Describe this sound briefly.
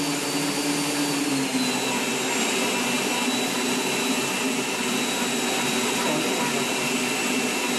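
Electric stand mixer running steadily, a loud motor whine over a hiss.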